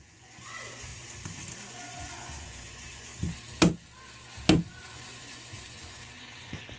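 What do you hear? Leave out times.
Kitchen knife chopping ginger root on a wooden cutting board: about eight sharp chops in irregular groups, with pauses between them.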